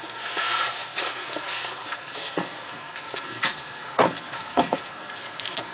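Clunks and latch clicks from the armored rear liftgate of a Toyota Land Cruiser 200 being handled by its pull handle, after a shuffling rustle about half a second in. The loudest knock comes about three and a half seconds in, followed by two lighter ones.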